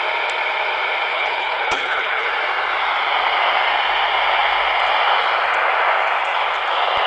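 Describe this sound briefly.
Steady hiss from a 10-metre FM handheld radio's speaker as it receives the 29 MHz repeater.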